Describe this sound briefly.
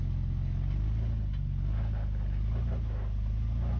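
A 4x4 rock crawler's engine running at low revs under load as it climbs a steep rock ledge, its pitch stepping up and down a little with the throttle.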